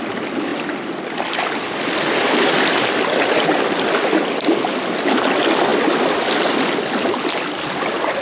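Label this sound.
waves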